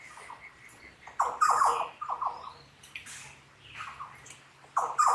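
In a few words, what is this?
birds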